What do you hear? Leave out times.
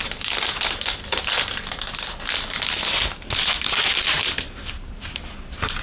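Clear plastic packaging of a paintbrush set crinkling and rustling as it is handled and the brushes and paper insert are pulled out, with a few short pauses.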